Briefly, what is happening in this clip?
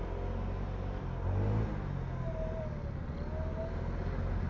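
Motor scooter engine running steadily.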